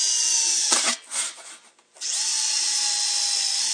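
Cordless drill boring pilot holes in a thin sheet-steel drum lid, running in two steady bursts, about a second and then about two seconds, with a short stop and a few knocks between. The bit is one the driller admits should have been sharper.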